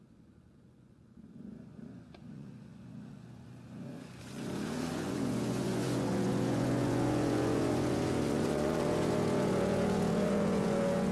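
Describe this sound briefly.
ATV engine running low and quiet.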